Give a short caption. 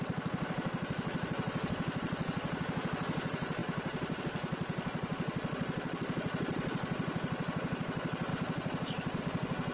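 Small boat engine running steadily with an even, rapid pulse.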